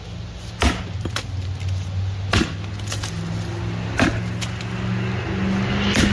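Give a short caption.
Council Tool FE-6 six-pound axe chopping into a standing wood block.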